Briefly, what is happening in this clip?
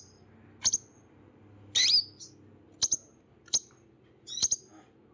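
Van Hasselt's sunbird (kolibri ninja) calling.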